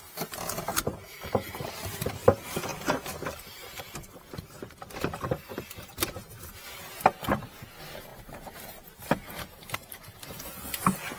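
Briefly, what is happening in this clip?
Irregular clicks, knocks and rubbing of plastic sink drain pipework and a corrugated drain hose being handled in the cabinet under a kitchen sink.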